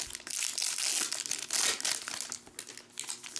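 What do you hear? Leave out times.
Foil trading-card pack wrappers being torn open and crinkled by hand, coming and going in repeated rustling bursts with short quieter gaps.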